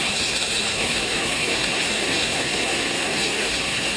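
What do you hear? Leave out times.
Case 110 hp steam traction engine working hard on a brake, its exhaust beating rapidly.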